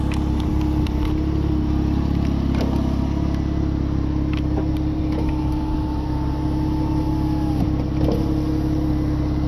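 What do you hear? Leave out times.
Porsche Boxster RS60's flat-six engine idling steadily, with no revving.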